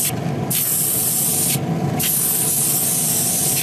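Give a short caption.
Small gravity-feed spray gun spraying red automotive base coat onto a diecast model car body.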